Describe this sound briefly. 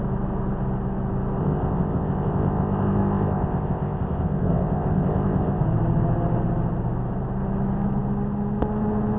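Motor coach engine running steadily, its pitch shifting a little.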